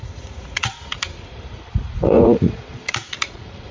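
Sharp clicks of a hand stapler pinning a wrapping onto a wooden log: two clicks about a second in, then a quick cluster of clicks about three seconds in.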